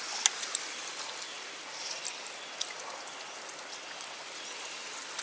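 Steady hiss of running water from a stream flowing over rock, with a few faint clicks.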